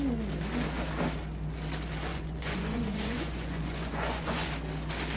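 Clear plastic bag around a new laptop crinkling and rustling as it is handled and slid out of its packaging. Two faint wavering voice-like sounds come near the start and about two and a half seconds in, over a steady low electrical hum.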